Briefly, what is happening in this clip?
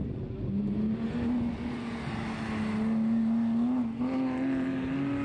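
Porsche 911 GT3 (991.2) with its naturally aspirated 4.0-litre flat-six accelerating hard on track, the engine note climbing in pitch through each gear and dropping back at the upshifts, several times over.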